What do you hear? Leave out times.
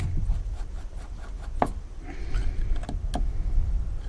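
Scattered light metal clicks and taps with brief scraping as a screwdriver and fingers work small parts off a dismantled Stihl 028 AVS chainsaw, over a steady low rumble.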